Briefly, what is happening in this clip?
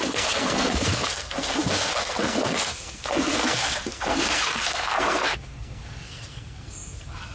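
Water splashing and trickling in irregular bursts.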